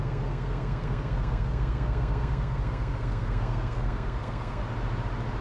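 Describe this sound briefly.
Steady whirring and low hum of a large drum-type shop fan running.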